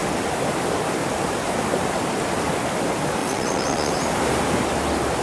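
River water flowing steadily over a shallow, rocky riffle.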